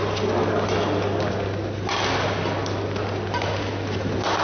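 Badminton rackets striking the shuttlecock in a doubles rally. There are two loud hits about two seconds and four and a half seconds in, each echoing in the large hall, with a softer hit at the start and faint taps between.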